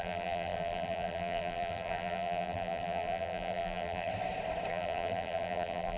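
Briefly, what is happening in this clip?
Steady machine hum heard underwater in a swimming pool, unchanging throughout, with a few faint clicks.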